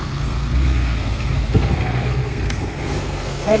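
Snowplow salt truck's engine running with a steady low hum while it spreads road salt.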